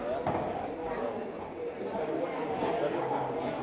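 Murmur of voices in a bar room, with one sharp click about half a second in as the rolling cue ball strikes another pool ball.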